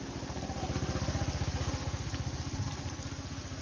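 A small engine running with a fast, even pulse, louder about a second in and then easing off a little.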